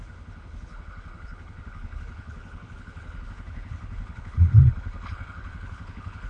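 ATV engine idling steadily, with a brief, loud, low double thump about four and a half seconds in.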